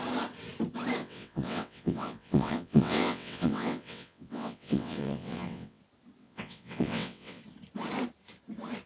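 Plastic squeegee scraping chalk paste across a silkscreen stencil on a burlap board, in short back-and-forth strokes about two a second, with a pause of about a second a little past halfway.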